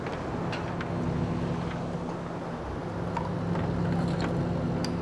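A small fishing boat's engine running steadily, with a few light clicks.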